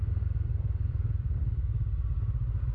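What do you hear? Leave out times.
2021 Honda CB500X's 471 cc parallel-twin engine running steadily as the bike is ridden over a rough dirt track.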